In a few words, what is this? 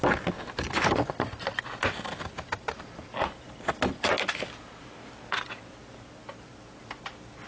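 cardboard box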